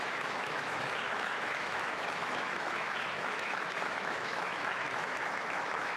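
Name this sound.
applause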